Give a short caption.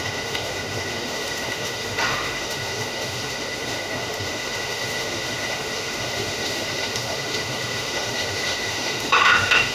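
Somas, maida-dough pastries, deep-frying in hot oil in a stainless steel kadai: a steady sizzle and bubbling as the pastries are slid in one after another.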